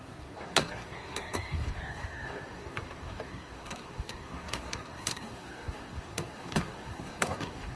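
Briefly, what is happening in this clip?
Scattered clicks and knocks of bench seats and fittings being handled and fitted into a Porta-Bote folding boat's plastic hull.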